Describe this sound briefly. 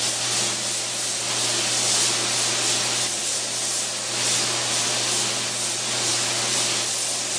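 Gravity-feed compressed-air spray gun hissing as it sprays paint onto a motorcycle fuel tank. It starts with a few short trigger bursts.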